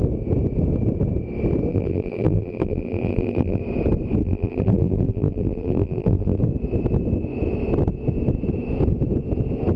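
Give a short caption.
Wind rushing and buffeting over the microphone of a BMW K1600 GTL motorcycle at cruising speed, with its inline-six engine running underneath. A faint high whine sits above the noise, drifting slowly in pitch.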